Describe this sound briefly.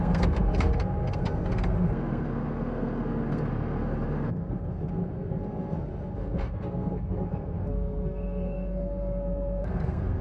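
Skid-steer loader's diesel engine running steadily.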